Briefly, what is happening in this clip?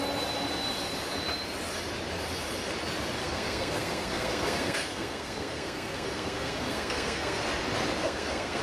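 WDG-4 (EMD GT46MAC) diesel locomotive passing close.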